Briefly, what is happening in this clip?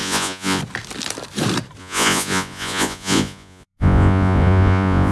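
Fingers pressing and poking soft slime, making a dense, irregular run of sharp little pops and crackles.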